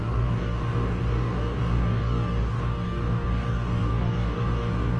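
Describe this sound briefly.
Outdoor condensing unit of a fixed-orifice R410A central air conditioner running, close up: a loud, steady hum from the compressor and condenser fan.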